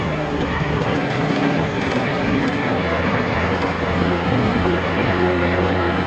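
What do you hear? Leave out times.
Four-wheel drive's engine running steadily as it climbs a rough, rocky dirt track, with a constant low drone under road noise from the tyres on loose stone.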